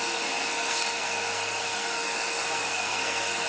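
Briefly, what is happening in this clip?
Belt grinder running a worn 400-grit belt while the steel tang of a knife handle is held against the contact wheel. It is a steady, even grinding hiss over the machine's constant hum, starting and stopping abruptly.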